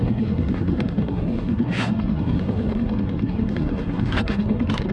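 Small boat motor running steadily with a constant low hum. A few brief clicks over it.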